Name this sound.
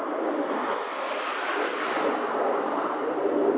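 wind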